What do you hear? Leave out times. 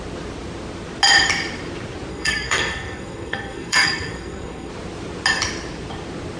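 Metal spoon clinking against a glass mixing bowl while tossing chopped vegetables and tofu in marinade: six sharp, ringing clinks.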